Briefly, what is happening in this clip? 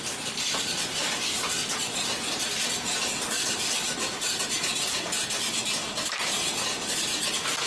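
Puffed grain being stirred and scooped in the metal catch bin of a Korean rice popping machine.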